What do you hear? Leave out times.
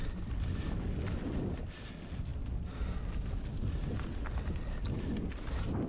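Wind buffeting the camera microphone while riding a Giant Talon mountain bike on dirt singletrack: a loud, steady low rumble throughout, broken by frequent short knocks and rattles from the bike jolting over the rough trail.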